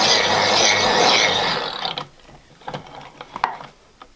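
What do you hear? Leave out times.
Water running and pouring into a stainless-steel kitchen sink while seeds are rinsed in a blender jar, with the chaff and soapy saponin water poured off.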